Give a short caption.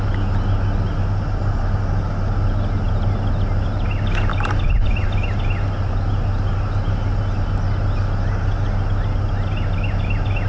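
Bald eagles chittering.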